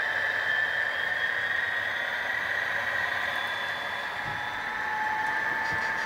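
Engine sound of HO scale Western Pacific model diesel locomotives as a freight train passes, a steady running sound with a high whine held throughout.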